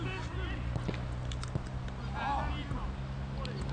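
Live pitch sound from a small-sided football game on artificial turf: faint, distant shouts of players and a few sharp knocks of a ball being kicked, about one to two seconds in, over a steady low hum.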